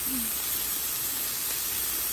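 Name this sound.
sizzling meat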